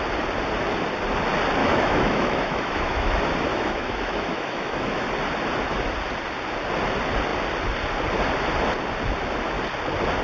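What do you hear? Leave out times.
Recorded ocean surf.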